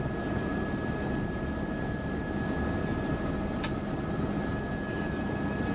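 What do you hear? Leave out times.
A helicopter running on the helipad with its rotor turning, heard from inside the cabin. The rotor noise is steady and has a steady high whine over it.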